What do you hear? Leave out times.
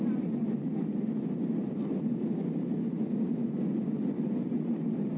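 Jet airliner cabin noise in flight: the steady low rumble of the engines and airflow heard from a passenger seat, holding level with no changes.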